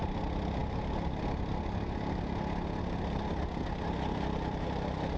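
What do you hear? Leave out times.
Racing go-kart engine running hard, heard close up from on board the kart, its pitch drifting gently up and down.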